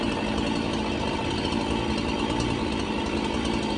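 Husqvarna 346 XP two-stroke chainsaw engine running at a steady speed, with no revving.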